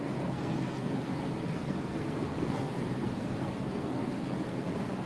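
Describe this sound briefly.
Steady cabin noise inside a Scania K280UB city bus: its 9.3-litre five-cylinder Scania DC9 diesel running under a continuous rush of road and tyre noise.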